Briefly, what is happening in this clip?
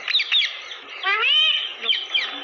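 Rose-ringed parakeets calling: a few short sharp chirps.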